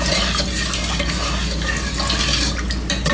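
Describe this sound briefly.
Wooden spoon stirring sugar into water in a stainless steel saucepan, scraping lightly with a few soft taps against the pot, over a steady low hum.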